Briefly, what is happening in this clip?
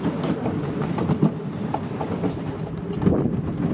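Miniature railway train running on its track, the wheels clicking and clattering over the rail joints with a steady rumble.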